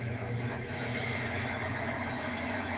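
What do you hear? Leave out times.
Steady dark ambient drone of a designed outer-space 'scary sound': a constant low hum under a dense rushing noise.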